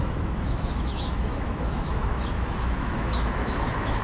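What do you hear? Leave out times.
Street ambience while walking.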